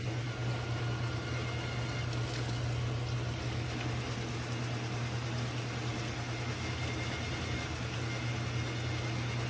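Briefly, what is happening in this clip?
Whirlpool top-load washer with an agitator running, a steady low hum under a rough rattling, grinding noise, which the owner suspects comes from a failing pump.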